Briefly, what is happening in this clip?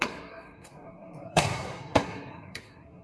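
Butcher's cleaver chopping a goat leg on a wooden chopping block: about nine sharp, heavy strikes at uneven spacing, some in quick pairs, one weaker than the rest.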